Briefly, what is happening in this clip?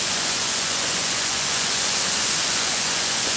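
Steady, even hiss of outdoor background noise with no distinct events.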